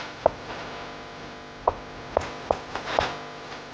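Short, sharp click sounds as moves are played in a fast online chess game, six at irregular intervals over about three and a half seconds, over a faint steady hum.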